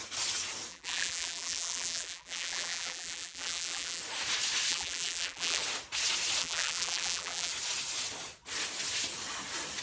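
Handheld steam cleaner jetting steam through its pointed nozzle, a loud steady hiss that drops out briefly about half a dozen times.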